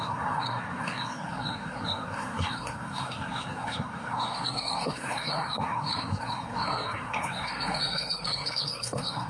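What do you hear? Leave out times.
Small birds chirping in quick runs of short, high notes, with a few sharp clicks scattered through.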